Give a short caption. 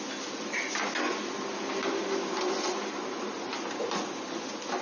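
Irregular plastic clicks and light knocks of front-panel USB and HD audio cable connectors being handled and pressed onto motherboard pin headers inside a PC case.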